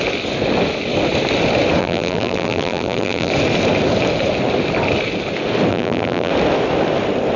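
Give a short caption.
Mountain bike riding with wind rushing over the microphone, tyres rolling and small rattles from the bike.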